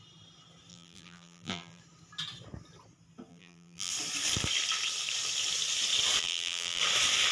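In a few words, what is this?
frying fish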